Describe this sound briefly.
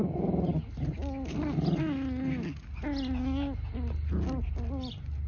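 Bolonka puppies growling at play as they wrestle: a long run of short, low growls.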